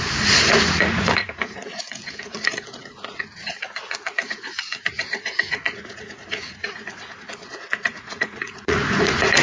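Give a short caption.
Metal clicks and light clatter of a lathe tailstock handwheel being turned by hand to wind the tailstock screw in, over a low hum.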